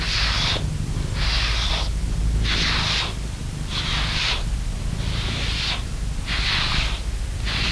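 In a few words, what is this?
cat brush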